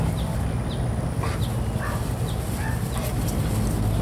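Short, high bird chirps repeating every second or so over a low, steady outdoor rumble.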